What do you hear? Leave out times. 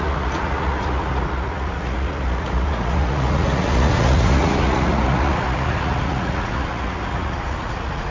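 Steady highway traffic noise from vehicles driving past.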